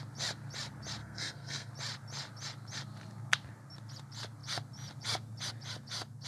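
A steel M4 tap, turned slowly by a drill, cutting a thread into a drilled hole in forged steel, making faint rasping creaks about three a second. One sharp click comes about three and a half seconds in.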